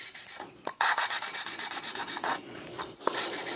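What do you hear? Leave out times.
Valve being hand-lapped into its seat on a Honda F20C cylinder head.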